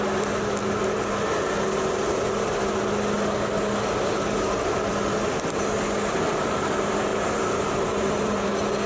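Steady mechanical drone with a low, even hum underneath, with no change through the stretch.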